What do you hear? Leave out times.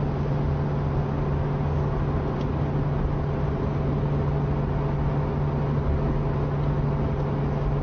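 Corvette ZR1's supercharged LS9 V8 through a Corsa Sport exhaust, heard from inside the cabin. It pulls away, rising in pitch through a few gear changes.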